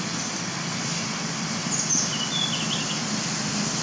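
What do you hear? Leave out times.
Outdoor forest ambience.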